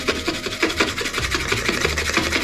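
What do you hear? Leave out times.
Folded cardboard toilet paper roll being scraped back and forth across a tile floor under a door.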